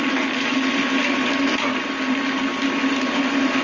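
Wooden spatula stirring and scraping vegetables cooking down in a stainless steel stockpot, with a couple of sharper scrapes between one and two seconds in. Under it runs a steady hum, typical of a portable induction cooktop's cooling fan.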